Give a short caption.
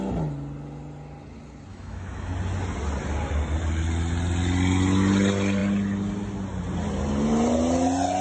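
Sports cars accelerating hard past, a Porsche 911 among them, engines revving up in repeated rising sweeps through their gear changes; several such passes follow one another.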